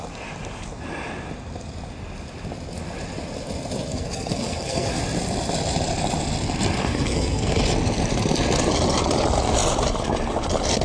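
A car driving slowly up a gravel road, its tyres crunching on the stones and the sound growing louder as it nears. Scattered crunching steps on gravel come in the later part.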